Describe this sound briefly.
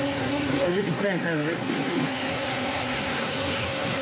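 A drone's propellers whining steadily in flight, several pitches together wavering slightly as it hovers while carrying a hanging sheet ghost prop.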